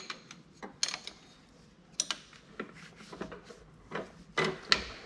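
Wrench and metal hose fittings clinking: several separate, irregular clicks and clinks with short gaps between, as a power steering line fitting is worked on.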